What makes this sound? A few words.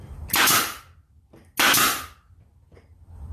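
staple gun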